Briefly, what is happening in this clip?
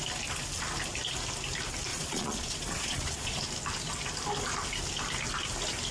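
Breaded chicken drumsticks deep-frying in hot oil in a wok: a steady sizzle with many small crackles and pops.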